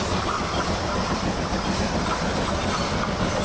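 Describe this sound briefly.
A steam locomotive working hard, its exhaust chuffing in steady beats and growing steadily louder as it approaches.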